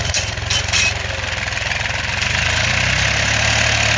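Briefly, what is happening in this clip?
Diesel engine of a red Massey Ferguson tractor running steadily under load while it pulls a cultivator.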